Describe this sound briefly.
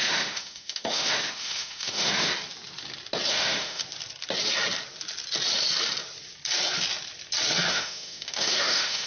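Freshly roasted, still-hot coffee beans being stirred by hand in a perforated metal basin.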